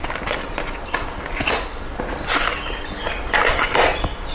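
Oracle cards being turned over and laid down on a wooden table: scattered light taps and soft slides, with a cluster of clicks about three and a half seconds in.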